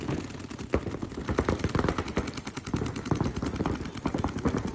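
Paintball markers firing rapidly, many shots overlapping into a dense, steady stream of sharp pops.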